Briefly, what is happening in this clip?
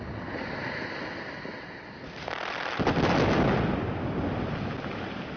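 Two controlled demolition blasts on a concrete dam being removed.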